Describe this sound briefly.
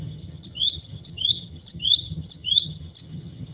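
Cinereous tit (gelatik batu) singing.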